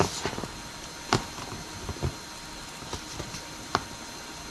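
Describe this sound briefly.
Paper pages being leafed through and handled.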